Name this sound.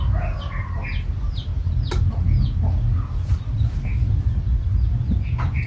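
animal call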